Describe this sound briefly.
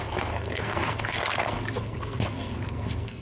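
Shovel digging into wet, sandy soil.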